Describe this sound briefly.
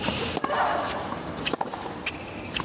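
Tennis rally on a hard court: sharp racket strikes on the ball, several in quick succession, with the players' footsteps.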